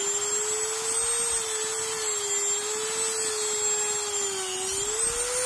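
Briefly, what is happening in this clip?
Dremel rotary tool with a cut-off wheel running at high speed, cutting through a lithium-ion battery pack's metal connection strips; its high whine wavers and dips in pitch as the wheel bites into the metal.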